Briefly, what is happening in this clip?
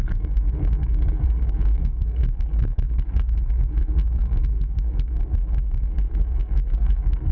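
Wind buffeting a GoPro Hero 3's microphone on a moving bicycle: a loud, steady low rumble.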